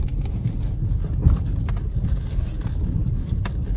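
Steady low rumble of a vehicle on the move, with engine and road noise and a few short clicks or rattles.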